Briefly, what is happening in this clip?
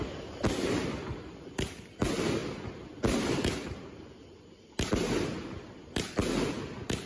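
PITA multi-shot firework cake firing.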